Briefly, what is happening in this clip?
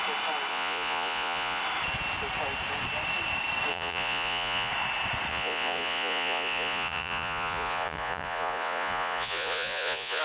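Weak AM voice on the 160-metre band coming through the speaker of a National Panasonic transistor radio converted to 160 metres, half buried in steady hiss and static, with a thin whistling tone that glides in pitch now and then.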